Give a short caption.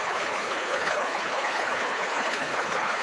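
Shallow stream water running over a low line of stones, a steady rushing and splashing.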